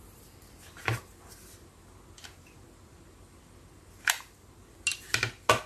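A handful of sharp clicks and knocks of small hard objects being handled and set down: one about a second in, then a quick cluster of four or five near the end.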